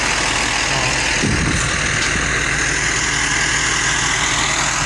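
John Deere tractor's diesel engine idling steadily, with a brief low bump about one and a half seconds in.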